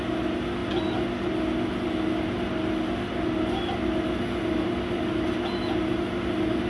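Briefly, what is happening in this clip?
100 W laser cutter's machinery running with a steady multi-tone hum.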